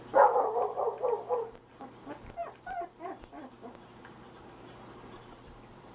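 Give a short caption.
Month-old red nose pit bull puppies yelping and whimpering.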